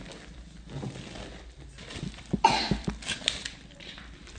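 Wooden stick stirring and working a thick cassava-flour dough in a metal bowl: irregular knocks and scrapes of the stick against the bowl, with a cluster of louder knocks about halfway through.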